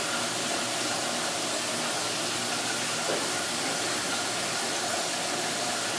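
Steady hiss of an aquarium's filter and aeration, water and fine bubbles running without a break, with one faint knock about three seconds in.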